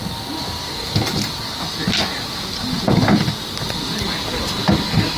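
Tervuren puppies pawing and nosing at a food puzzle box as they try to reach the bowls inside: faint scattered knocks and scratchy clicks, the loudest about two seconds in, a short cluster around three seconds and another knock near five seconds.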